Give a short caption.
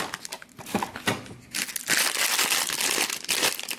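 Rustling and crinkling as a Funko Mystery Minis box is handled and the black foil blind bag inside is pulled open.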